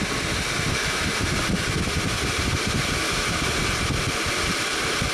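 Holmes mini tower fan running at medium speed without oscillating: a steady rush of air with an uneven low rumble.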